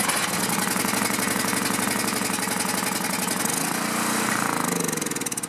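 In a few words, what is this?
generator engine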